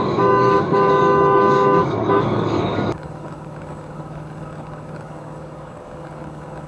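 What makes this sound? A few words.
car horn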